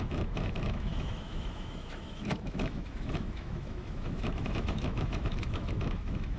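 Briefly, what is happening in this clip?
Riding noise of a bicycle on the move: wind buffeting the microphone in a steady low rumble, with frequent small rattles and knocks from the bike.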